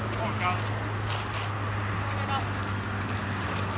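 Outdoor ambience at a ballfield: a steady low hum with a few faint, distant voices.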